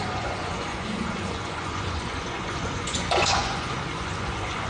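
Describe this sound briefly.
An alligator gar striking a piece of chicken at the water's surface.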